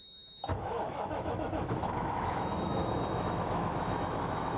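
Semi-truck's engine starting on the key about half a second in, catching at once and then idling steadily.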